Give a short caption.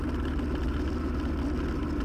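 ATV engine running steadily at an even throttle, heard close up from a camera on the machine's front rack.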